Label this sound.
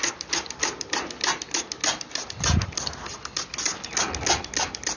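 water sprayer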